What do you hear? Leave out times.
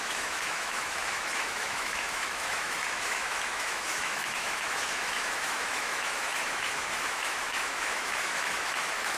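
Audience applause in a concert hall.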